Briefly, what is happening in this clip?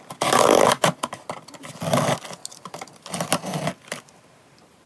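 Packaging being torn open by hand.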